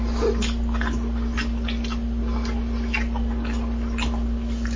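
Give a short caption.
A man chewing a mouthful of seonji gukbap (ox-blood soup with rice), quiet mouth sounds with a dozen or so short, scattered clicks, over a steady low hum.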